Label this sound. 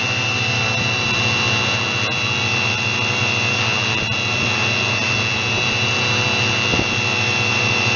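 drone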